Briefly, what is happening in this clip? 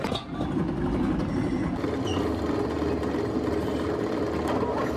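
A few clinks of metal parts.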